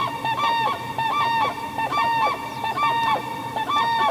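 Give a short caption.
A pair of common cranes giving their unison call.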